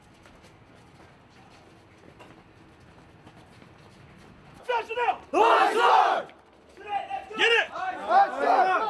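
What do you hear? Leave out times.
Shouting voices.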